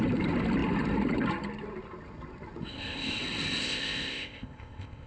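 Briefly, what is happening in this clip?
Scuba diver breathing through a regulator underwater: two exhalations as a rush of bubbles, each followed a moment later by the hiss of an inhalation through the regulator.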